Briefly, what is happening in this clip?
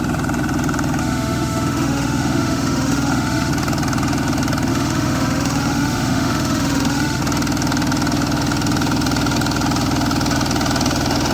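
Quick H-140R mini rice combine harvester running steadily as it cuts and threshes rice, its engine giving a constant, unchanging drone.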